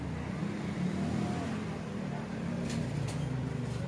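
Street traffic: a motor vehicle's engine running close by, a steady low rumble that swells about a second in, with a couple of short clicks about three seconds in.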